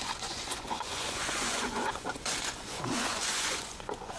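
Rustling and scraping as a bunch of garlic chives is handled and laid on a cutting board, with a few light knocks; a knife taps the board near the end.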